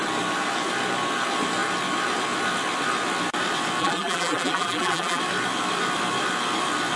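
Stand mixer's motor running steadily, its dough hook turning through flour and water to knead dough.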